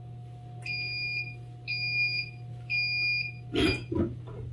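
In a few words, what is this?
heat press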